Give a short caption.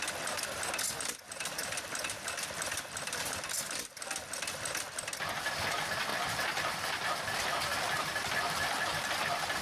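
Vintage open-crank stationary engines with large flywheels running, a busy clatter of rapid mechanical clicks and knocks.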